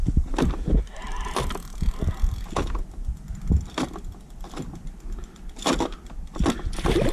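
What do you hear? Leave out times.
Irregular knocks and clicks of rod and gear being handled on a plastic fishing kayak, over a steady low rumble.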